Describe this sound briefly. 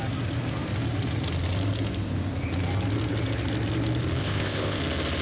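Supercharged engine of a mini-modified pulling tractor running at high revs under load while dragging the sled, its pitch wavering.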